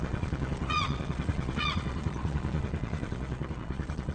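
Two faint honking bird calls about a second apart, over a low steady rumble.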